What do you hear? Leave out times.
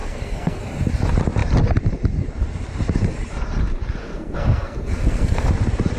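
Mountain bike rolling fast down a dirt trail: a steady rush of wind buffeting the microphone over the rumble of tyres on the dirt, with frequent rattles and knocks from the bike over bumps.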